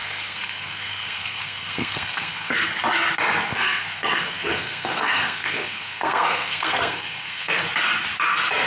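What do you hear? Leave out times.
Chopped onions frying in hot oil in a nonstick pan, with a spatula scraping and tapping against the pan.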